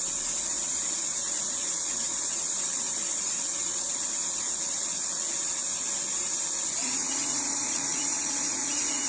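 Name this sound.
drill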